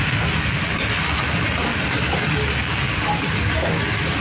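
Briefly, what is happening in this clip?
Cabbage and soaked chana dal sizzling in a kadhai while being stirred and tossed with a spatula. Now and then the spatula scrapes and clinks against the pan.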